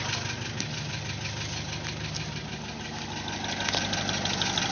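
Large vehicle engine idling steadily, a low even rumble.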